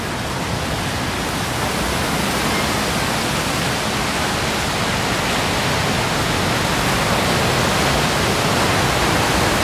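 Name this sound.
ambient noise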